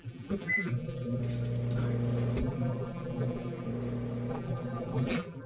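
Over-the-range microwave oven: a short keypad beep, then the oven running with a steady low hum for about four and a half seconds, ending with a clunk as its door is opened.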